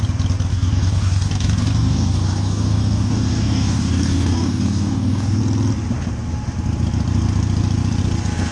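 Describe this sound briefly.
Harley-Davidson V-twin motorcycle engine running at low revs while riding slowly through queued traffic, the pitch rising and easing a little with the throttle.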